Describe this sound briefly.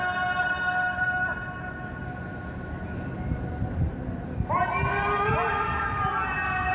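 Muezzin's call to prayer (adhan) sung over mosque loudspeakers.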